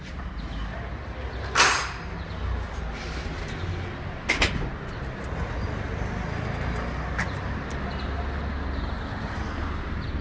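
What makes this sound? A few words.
door, traffic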